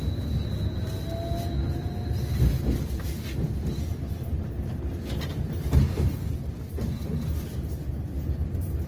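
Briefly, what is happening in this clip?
Belkommunmash BKM 802E tram heard from inside the car while running along the track: a steady rumble of wheels on rail with a few sharp knocks over the track.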